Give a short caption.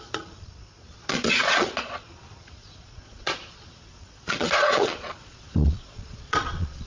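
A metal spoon or ladle scraping and knocking against a metal cooking pot as rice is stirred and scooped, in a series of short irregular scrapes.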